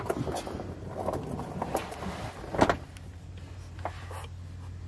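Scuffing and rustling with a few sharp clicks, the loudest about three seconds in, over a steady low hum.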